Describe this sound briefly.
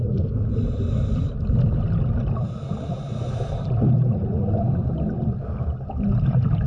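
Underwater sound of scuba diving.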